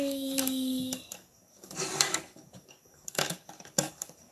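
Plastic Lego bricks clicking and knocking as they are handled and pressed onto a build, in several separate sharp clicks. It is preceded by a held voice sound of about a second at the start.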